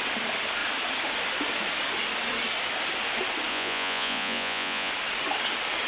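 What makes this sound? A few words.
waterfall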